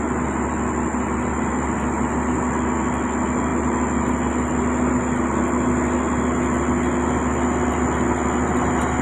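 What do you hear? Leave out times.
Diesel engine of heavy road-construction machinery running steadily, with no pauses or revving.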